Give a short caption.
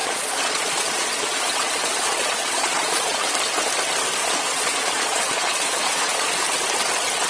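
A stream flowing over rocks, with an even, steady sound of running water.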